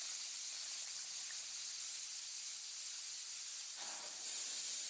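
Compressed air hissing steadily through a gravity-feed spray gun with its nozzle loosened and the trigger held, back-flushing isopropyl alcohol in the cup to clean the inside valve assembly.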